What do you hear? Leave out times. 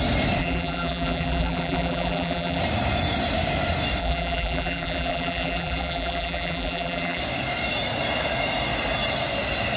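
CSX double-stack intermodal freight cars rolling past at steady speed: a continuous rumble of wheels on rail, with steady high ringing tones over it.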